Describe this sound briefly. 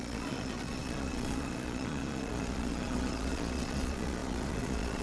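A heavy engine idling steadily: an even, low rumble that holds unchanged throughout.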